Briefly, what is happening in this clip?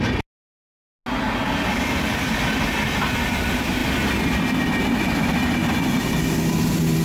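Indian Railways electric freight locomotive, a twin-section WAG-12B, running past close by with its wheels rumbling and clattering over the rail joints.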